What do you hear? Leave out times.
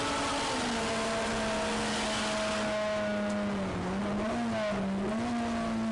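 Lotus race car's four-cylinder engine, heard from inside the cockpit at high revs: the pitch climbs slowly as the car pulls through the gears and drops sharply at each shift.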